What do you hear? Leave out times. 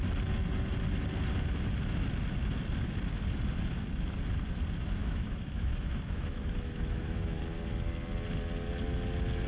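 A 1966 Lambretta SX scooter's two-stroke single-cylinder engine, fitted with a 225 Mugello kit, running at road speed. Its pitch rises and falls a few times as the rider opens and eases the throttle, under heavy wind rumble on the microphone.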